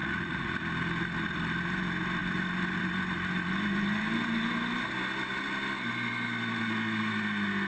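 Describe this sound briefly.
Polaris Outlaw 525 quad's KTM single-cylinder four-stroke engine running on the move, its pitch rising and falling with the throttle.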